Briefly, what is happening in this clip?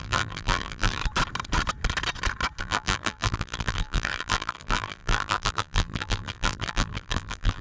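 Rapid, continuous rattling and scraping handling noise from a dog-worn pet camera rubbing against the Jack Russell terrier's fur as the dog moves.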